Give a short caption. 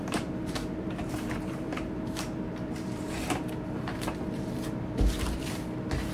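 Thin plastic cling film crinkling and crackling in irregular sharp bursts as hands fold and smooth it around a paperback book.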